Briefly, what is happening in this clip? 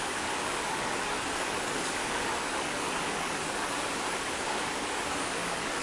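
Steady hiss of background noise, even and unchanging, with no distinct sound standing out.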